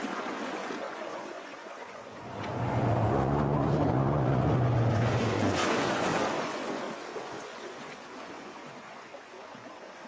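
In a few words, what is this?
wind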